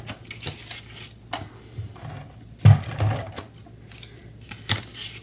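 A tape runner being worked along the edges of cardstock: scattered light clicks and paper rustles, with one sharp knock a little past two and a half seconds in.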